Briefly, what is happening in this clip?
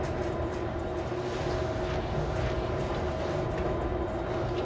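Elevator car in motion: a steady low rumble with a faint constant hum.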